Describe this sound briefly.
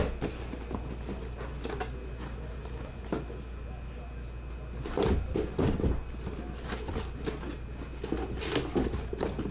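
Cardboard shipping case handled and opened by hand: scattered knocks, bumps and scrapes.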